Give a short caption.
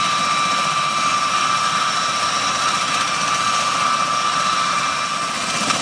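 MV-22 Osprey's Rolls-Royce AE 1107C turboshaft engines and proprotors running on the ground: a steady high turbine whine over rotor noise.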